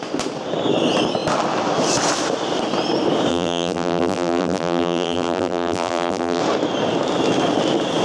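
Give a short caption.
New Year's Eve fireworks.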